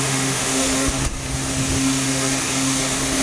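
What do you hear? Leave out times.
Engine of a water jetpack's floating pump unit running steadily, its note shifting in pitch a few times as the throttle changes, over a constant rushing hiss of water jets spraying.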